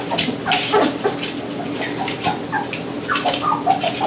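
Whippet puppies giving faint, repeated short high squeaks and whimpers, with light clicks of small paws and claws on the floor.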